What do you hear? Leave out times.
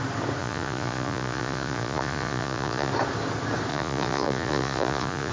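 Steady low hum with scattered light clicks and taps.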